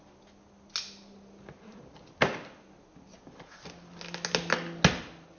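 Sharp clicks and knocks of a cardboard box being handled and its tape cut open with a utility knife: single ones about a half and two seconds in, a quick run of them near the end, and the loudest just after that. A faint steady hum lies underneath.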